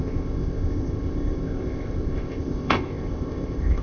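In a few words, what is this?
background rumble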